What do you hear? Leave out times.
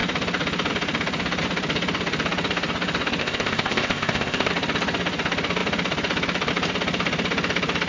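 Truck engine idling steadily, a constant low drone with fine rapid pulsing.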